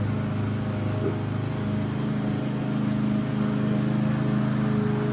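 A steady low machine hum at an even pitch.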